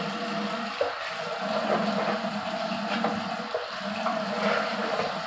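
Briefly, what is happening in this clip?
Bathroom tap running steadily into the sink.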